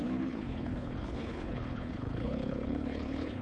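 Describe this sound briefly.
Dirt bike engines revving up and down while riding off-road trails, the pitch rising and falling repeatedly as the throttle opens and closes and the gears change.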